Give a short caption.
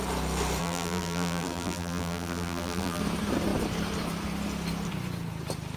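Motorcycle engine running steadily while the bike is ridden.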